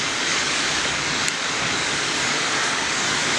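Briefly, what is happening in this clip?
Ocean surf breaking on a point: a steady, unbroken rush of white water.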